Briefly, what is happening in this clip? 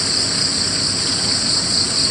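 Chorus of insects, likely crickets, making a steady, dense, high-pitched trilling at two pitches that pulses rapidly.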